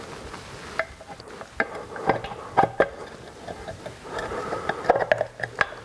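Light metallic clicks, knocks and rubbing as an alloy engine side casing is worked by hand onto the crankcase of a BSA A65 twin. A run of sharp clicks comes about one to three seconds in and another near the end.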